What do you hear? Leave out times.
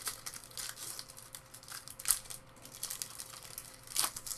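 Foil wrapper of a trading-card pack crinkling and tearing as it is opened by hand, in a dense run of crackles, with a faint steady hum underneath.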